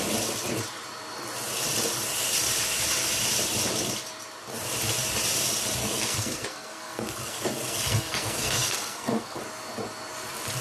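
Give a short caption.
Vacuum cleaner running, its motor whine steady.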